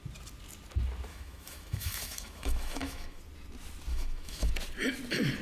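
Footsteps and handling noise at a church lectern: several low thumps and knocks with rustling. It gets louder from about two and a half seconds in, as the sounds come close to the lectern microphone.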